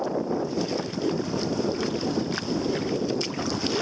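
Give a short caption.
Choppy water sloshing and slapping against a kayak's hull, with wind buffeting the microphone, a steady rushing noise throughout.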